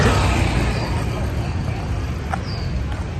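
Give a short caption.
Street sound: a low steady rumble with a vehicle passing.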